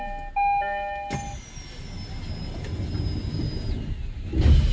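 Train door-closing chime, a chord of steady tones, sounding again about half a second in. The doors shut with a sharp clunk about one and a half seconds in. A faint high whine and a low rumble follow, with a louder low thump near the end.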